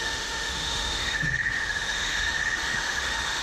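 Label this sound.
waterfall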